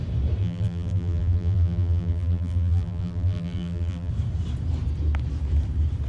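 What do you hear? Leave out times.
Freight train of Herzog hopper cars rolling steadily past a grade crossing: a continuous low rumble, heard from inside a car.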